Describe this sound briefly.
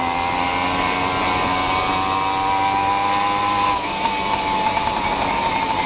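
Tomos Targa moped's 49cc two-stroke engine under way, its pitch climbing steadily as it gathers speed.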